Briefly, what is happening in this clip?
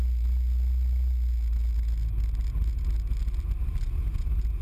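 Turbocharged Honda Civic engine idling, heard from inside the cabin.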